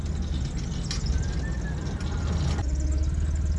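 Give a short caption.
A vehicle engine idling steadily with a low rumble, with scattered knocks and clanks from pumpkin boxes being moved on a pallet jack.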